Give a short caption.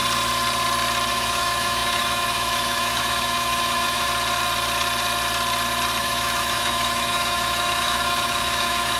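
Mini lathe running under power, with a steady whine from its steel headstock gears and motor over the hiss of the tool turning the workpiece.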